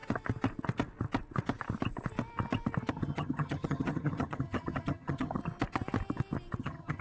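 Handling noise from a handheld camera jostled while its holder runs: a rapid, uneven stream of loud knocks and thumps, several a second.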